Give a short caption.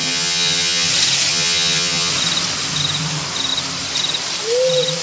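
Night forest ambience.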